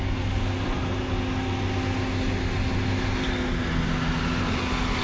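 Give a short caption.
Diesel engines of heavy earthmoving machines (articulated dump trucks and an excavator) running steadily.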